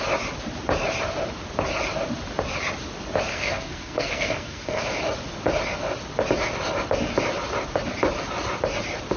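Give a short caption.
Pencils scratching and tapping faintly on paper in a quick, irregular run of short strokes as small dots and circles are drawn.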